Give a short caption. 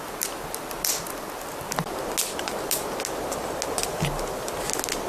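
Wood campfire crackling, with sharp, irregular pops at uneven gaps over a soft hiss.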